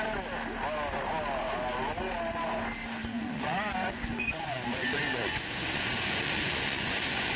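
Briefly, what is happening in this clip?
CB radio receiver on 27.025 MHz playing a long-distance skip channel: loud hiss and static with faint, garbled voices fading in and out.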